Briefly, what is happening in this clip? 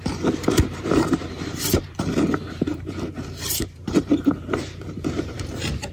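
A stack of baseball trading cards being flipped through by hand: card stock sliding and scraping against card, with irregular soft clicks and rustles as each card is moved to the back of the stack.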